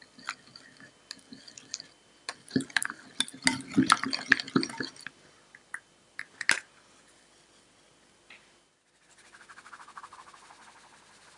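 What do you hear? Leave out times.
Wire whisk stirring egg yolk batter in a glass bowl.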